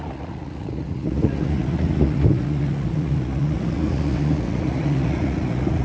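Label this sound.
vehicle engine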